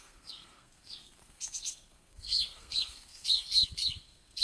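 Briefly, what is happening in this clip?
Small birds chirping.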